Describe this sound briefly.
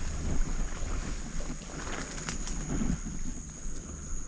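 Close, soft rustling and swishing of tall grass and a leafy camouflage suit as a bowhunter creeps slowly through cover.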